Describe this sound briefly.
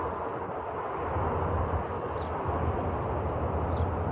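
Distant diesel locomotives running as they move slowly through a rail yard: a steady low engine hum under a broad rumble.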